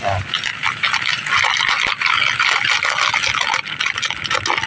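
A thin plastic bag and a foil drink-powder sachet crinkling and rustling in the hands as the powder is shaken out into the bag. It is a run of dense crackles, thickest in the middle.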